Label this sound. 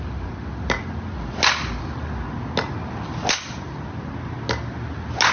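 golf club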